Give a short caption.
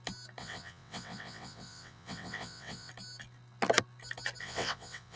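Homemade relay-based code practice oscillator buzzing in short and long bursts as a homemade straight key sends a Morse code message.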